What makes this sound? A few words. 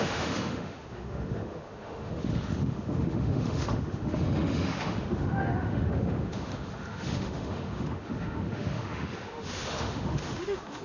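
ocean waves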